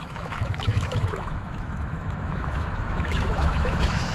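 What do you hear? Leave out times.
River water running and lapping: a steady rippling with many small splashes and trickles.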